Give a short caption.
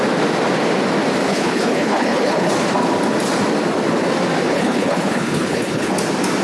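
240 kg double-arm dough mixer running, its two arms kneading a large batch of dough.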